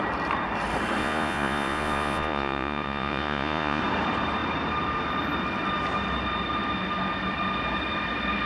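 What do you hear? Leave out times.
Electric trains running through a station: a steady rail rumble with a thin high electric whine.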